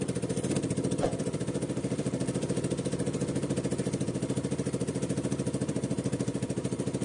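Small boat engine running steadily at low speed, with a fast, even firing beat.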